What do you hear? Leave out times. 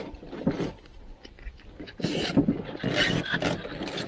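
Hands adjusting a strap-on canoe seat back.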